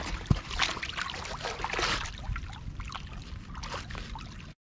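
Shallow stream water splashing and sloshing in short irregular bursts as a hooked brown trout thrashes at the surface and is grabbed by hand. The sound cuts off abruptly near the end.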